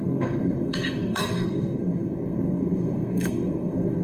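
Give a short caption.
Metal spoon and fork clinking and scraping against a ceramic plate while eating rice and fish.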